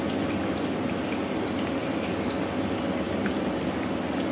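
Gas from a TX-H3000B hydrogen inhalation machine bubbling steadily through the water in its humidification bottles at full gas production, with a faint steady hum underneath.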